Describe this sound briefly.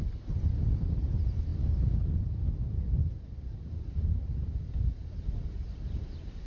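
Low rumble of a Lockheed C-130 Hercules's four turboprop engines as it flies past and away, with wind buffeting the microphone.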